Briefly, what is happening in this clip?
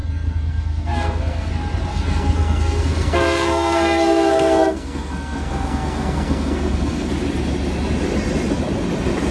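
Crossing signal bell ringing as a diesel-hauled freight train approaches with a deep engine rumble.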